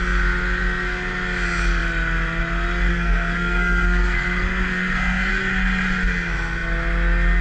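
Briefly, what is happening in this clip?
Snowmobile engine running as the sled travels over snow, its pitch rising and falling with the throttle.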